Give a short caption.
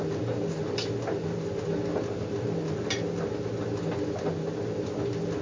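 LG F10A8HDS5 direct-drive front-loading washing machine turning its drum in a wash tumble, a load of denim rolling through the water. The motor runs with a steady hum and there are a few sharp clicks.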